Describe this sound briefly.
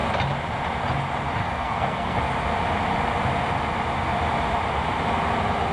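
Heavy land-clearing equipment, an excavator and a wheel loader, working with their diesel engines running steadily under load.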